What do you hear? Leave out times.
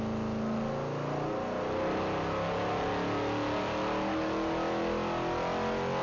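Freshly rebuilt Chevrolet 327 small-block V8 with a roller cam, running on an engine dyno.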